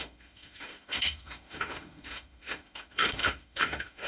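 Scattered light clicks and taps at irregular intervals, the loudest about a second in and a cluster a little after three seconds in.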